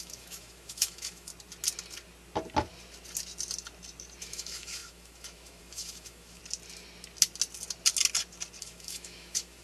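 Dry, papery garlic skin crackling and rustling in scattered small bursts as a clove is peeled by hand, with a soft knock about two and a half seconds in.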